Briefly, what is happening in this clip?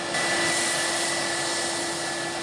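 Airbus A319 jet engines at taxi power: a steady rushing whine.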